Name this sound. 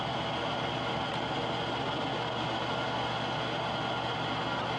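dog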